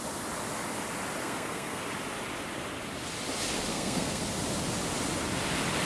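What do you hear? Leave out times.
Ocean surf: waves breaking and washing up the shore, a steady rush that swells and ebbs in three slow surges.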